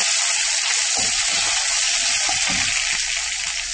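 Chopped onions and curry leaves sizzling hard in hot coconut oil with popped mustard seeds, the hiss slowly easing. A wooden spatula stirs them near the end.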